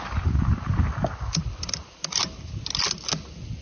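The rifle shot fired just before rolls back off the surrounding hills for about a second, fading. Then comes a quick string of sharp metallic clicks and clacks, the sound of the rifle's bolt being worked to chamber another round.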